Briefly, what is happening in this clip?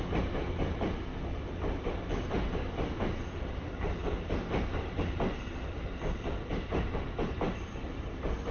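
E257 series electric train passing close by along a station platform.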